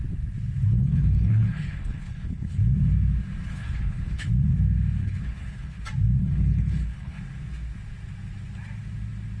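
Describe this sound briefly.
Toyota Hilux engine running low and steady, rising in about five short bursts of throttle as the heavy truck creeps over an aluminium canopy. A couple of sharp clicks come in between the bursts.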